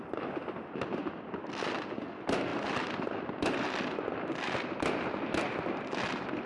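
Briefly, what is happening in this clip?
Fireworks going off without a break.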